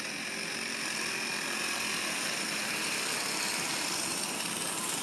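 A pack of dirt-oval racing karts, their small engines running together in a loud, steady din as they pass close by. They are circling at pace speed before the start.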